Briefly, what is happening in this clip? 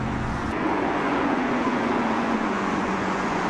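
Several sports cars accelerate hard one after another, abruptly edited together. Each engine revs up in rising sweeps through the gears.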